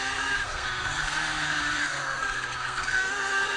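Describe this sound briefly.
Jawa Pionier's 50 cc two-stroke single-cylinder engine at racing revs, heard from on the moped, its pitch rising and falling with the throttle.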